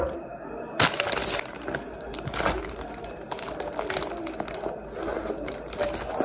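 Paper burger wrapper crinkling and rustling in many short bursts as it is peeled back and handled, after a single sharp knock right at the start.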